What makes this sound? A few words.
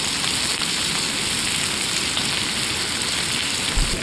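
frying meat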